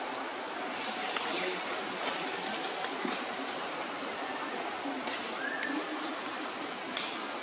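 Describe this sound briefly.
Steady, high-pitched chorus of insects, with a few faint brief chirps over it.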